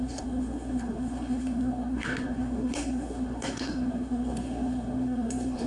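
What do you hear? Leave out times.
Small plastic Play-Doh tub being handled and opened: scattered light clicks and taps.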